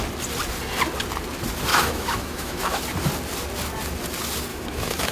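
Thin plastic bag crinkling as it is pulled off a slab of kalguksu noodle dough. It makes a run of short, sharp crackles, the loudest about two seconds in.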